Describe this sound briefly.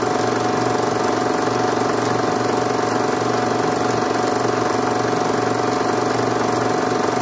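A 16 mm film projector running steadily, its motor and film mechanism making a constant mechanical whir with a hum that never changes.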